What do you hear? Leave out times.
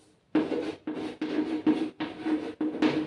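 Chalk writing on a chalkboard: a quick run of short scratching strokes.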